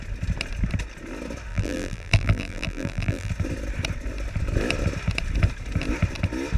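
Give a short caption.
Dirt bike engine running at low revs on a steep, rocky downhill trail, with constant rattling and knocking from the tyres, chassis and suspension over loose rocks.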